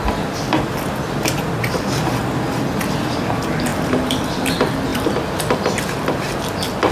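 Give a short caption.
Eating rice and fried mutton by hand: chewing, and fingers squishing and mixing rice on a plate, with many small scattered clicks of fingers and food against the plate.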